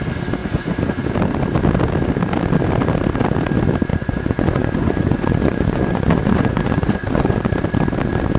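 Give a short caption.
Wind buffeting the microphone and road noise on a home-built electric motorcycle riding at steady speed, with a thin steady high whine running through it. There is no engine sound, since the bike is driven by a 24-volt electric motor.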